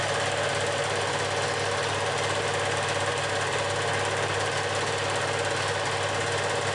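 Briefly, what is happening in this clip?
Super 8 film projector running: a steady, unchanging mechanical whir with a constant low hum beneath it.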